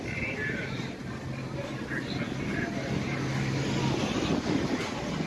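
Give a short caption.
Busy street ambience.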